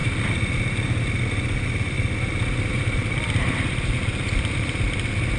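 Quad bike engines idling steadily.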